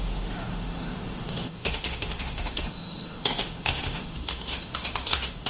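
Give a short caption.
Computer keyboard typing and mouse clicks.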